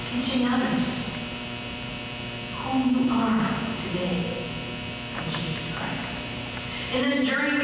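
Steady electrical mains hum, with short, faint stretches of an indistinct voice; the voice grows louder near the end.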